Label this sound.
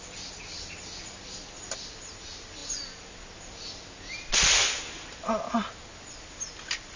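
gunshot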